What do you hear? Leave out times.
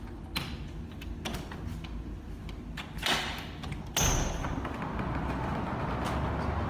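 A glass balcony door being opened: a few light clicks.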